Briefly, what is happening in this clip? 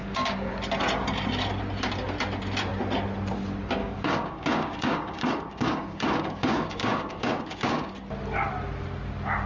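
A bristle brush scrubs and scrapes inside an old sheet-metal tool case, with scattered clicks.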